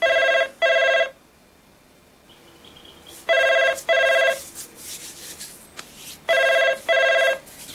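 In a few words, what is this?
telephone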